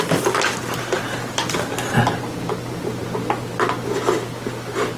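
Knife cutting and scoring the thin plastic of a pop bottle, with the bottle handled and flexed: scattered faint crackles, scratches and clicks, a few sharper ones about one and a half seconds in and near four seconds in.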